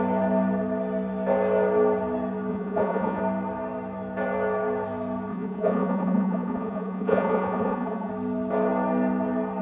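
Church bell tolling, a new stroke about every second and a half, each stroke ringing on into the next with a steady hum beneath.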